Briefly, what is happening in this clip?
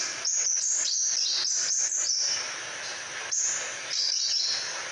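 Crimson sunbird singing.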